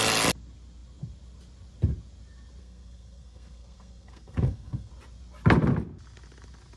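Cordless impact driver hammering a deck screw into a 2x6 board, cutting off abruptly about half a second in. Then a few hollow wooden knocks as a heavy 2x6 frame is handled and set down on deck boards. The loudest comes about six seconds in.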